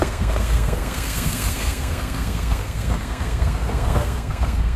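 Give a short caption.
Car driving on a snow-cleared mountain road: a steady low rumble of engine and tyres with wind buffeting the microphone.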